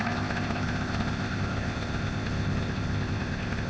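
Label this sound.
boat engine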